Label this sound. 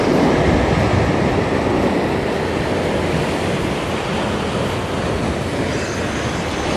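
ocean waves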